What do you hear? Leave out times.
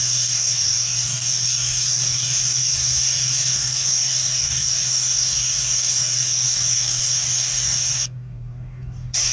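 Air hissing steadily out of a Toyota FJ Cruiser's rear tire through a screw-on tire deflator with the valve core removed, airing the tire down from about 33 psi toward 12 psi.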